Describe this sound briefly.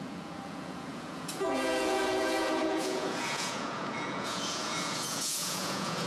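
CSX freight train led by two diesel locomotives approaching, the engine rumble growing steadily louder.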